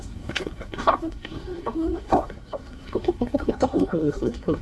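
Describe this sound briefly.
Domestic chickens clucking in short, scattered calls as a mixed flock of hens and roosters feeds, with many sharp ticks of beaks pecking at the ground and feed bowls.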